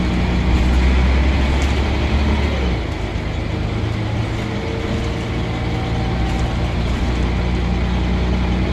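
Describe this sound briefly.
Scania L94UB Omnicity bus's diesel engine heard from inside the passenger saloon, working hard as the bus accelerates.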